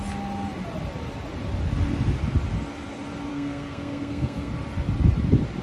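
Industrial printer and factory machinery running with a steady hum of several held tones, one sliding down in pitch about half a second in. Low rumbling swells come twice, around two and five seconds in.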